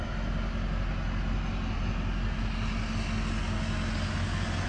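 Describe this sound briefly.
Kodiak truck's diesel engine running.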